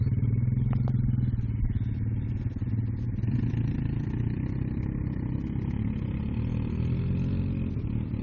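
ATV (four-wheeler) engines running steadily, a low engine note that swells about half a second in and then settles.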